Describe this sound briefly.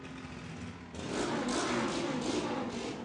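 Classic Triumph motorcycle engines running in three short clips: first a parallel twin idling steadily.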